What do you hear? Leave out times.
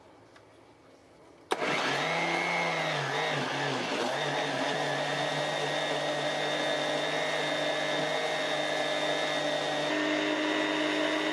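A few clicks and knocks.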